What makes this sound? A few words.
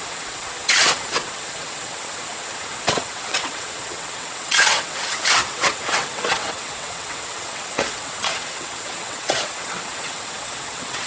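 knocks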